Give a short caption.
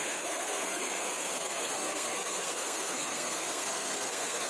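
Small waterfall pouring into a shallow rocky pool, a steady, loud rush of splashing water.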